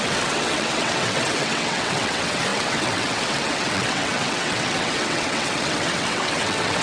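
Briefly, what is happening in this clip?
A stream rushing over rocks and small cascades.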